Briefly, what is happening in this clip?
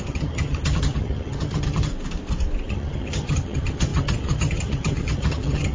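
Typing on a computer keyboard: a quick, irregular run of key clicks.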